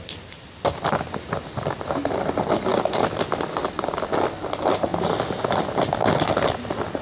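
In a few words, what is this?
markers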